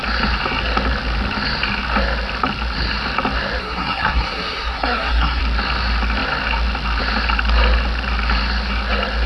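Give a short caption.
Steady wind rumble and tyre-on-tarmac noise picked up by a camera riding on a mountain bike, with small scattered rattles and clicks from the bike.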